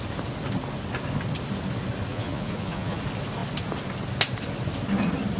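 Small wood cooking fire crackling, with scattered sharp pops over a steady low rumbling hiss; one louder pop about four seconds in.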